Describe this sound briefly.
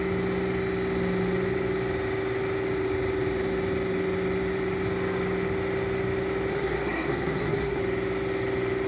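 A motor running steadily at one unchanging pitch: a strong hum with a fainter high whine above it.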